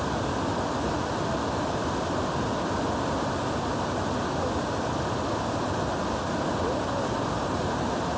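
Steady rushing of a large tiered waterfall, water cascading down many rock ledges into a pool. The sound is an even, unbroken wash that does not change.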